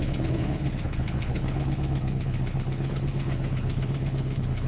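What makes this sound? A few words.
car engine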